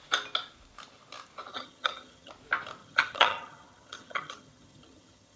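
A 9/16 wrench working the pulley bolt on a small engine's shaft: a string of short, irregular metallic clicks, a few ringing briefly, stopping about four seconds in.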